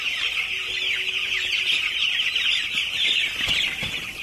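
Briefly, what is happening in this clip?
A dense, continuous chorus of high-pitched peeping from hundreds of ten-day-old broiler chicks.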